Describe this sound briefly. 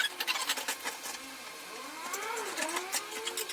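Small hand clamps being fitted and tightened onto a plastic hinge-drilling jig on a cabinet door.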